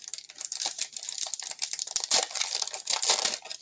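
Foil Pokémon booster pack wrapper crinkling and tearing as it is ripped open by hand: a dense crackle of sharp crinkles, loudest in the second half.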